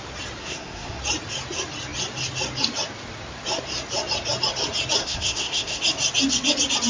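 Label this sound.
marker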